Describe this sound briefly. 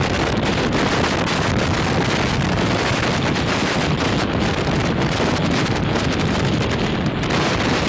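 Loud, steady wind buffeting the microphone in a gale of sustained winds above 100 km/h.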